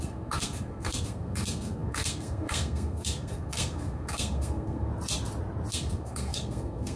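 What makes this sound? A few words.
scissors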